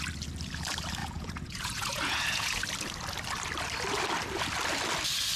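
Shallow seawater splashing and trickling as a filleted fish frame is dipped and lifted out dripping and a person wades through the water. About four and a half seconds in it cuts to a steady hiss.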